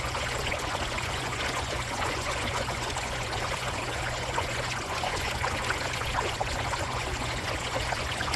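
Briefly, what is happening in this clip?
Water trickling and splashing steadily in a koi pond's water feature.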